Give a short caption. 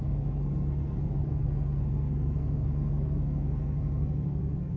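Car driving at speed: steady engine and road rumble.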